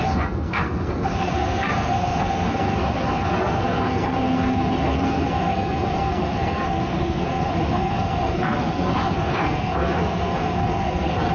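Front-loading washing machine running, its drum turning the laundry: a steady rumble and motor whine, with scattered light clicks and knocks from the tumbling load.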